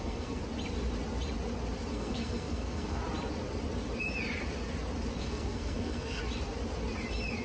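Honeybees buzzing steadily around an open hive as a frame covered in bees is lifted out. Two short high chirps come about four and seven seconds in.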